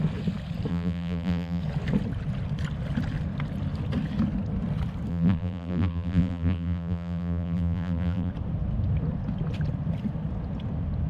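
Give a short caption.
Steady rushing of a mountain stream with a low wind rumble on the microphone, broken by scattered small knocks and clicks.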